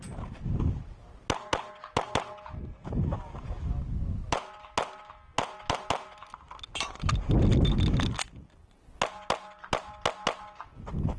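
9mm pistol shots from a Springfield XDm 5.25" fired rapidly, mostly in quick pairs, in several strings with short pauses between. Some shots are followed by a brief ringing tone.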